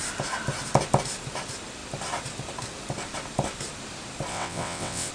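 Pen writing on paper: a string of short, faint scratching strokes with small ticks.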